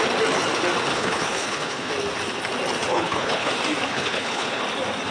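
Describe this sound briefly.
16mm-scale live steam model locomotive and its train running on the layout's track, with a steady hiss.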